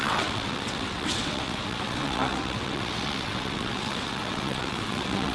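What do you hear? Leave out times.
Grappling on a mat: gi fabric rustling and bodies shifting, with a few short knocks.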